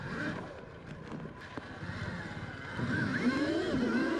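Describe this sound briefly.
Dirt bike motor revving as it is ridden over a jump.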